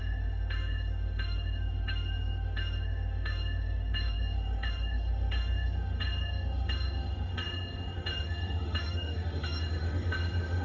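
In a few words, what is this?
locomotive bell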